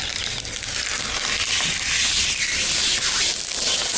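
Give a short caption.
Protective plastic film being peeled off a new headlight lens.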